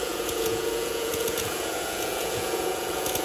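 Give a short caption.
Arc welding of a boat's exhaust pipe to the hull: the steady crackling hiss of the arc over a steady hum.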